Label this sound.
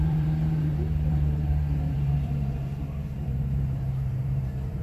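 engine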